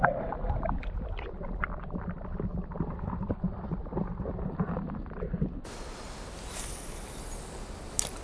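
Muffled creek water heard through an underwater camera: a low sloshing rumble with scattered clicks and knocks. About five and a half seconds in it cuts to open air, with wind buffeting the microphone and one sharp click near the end.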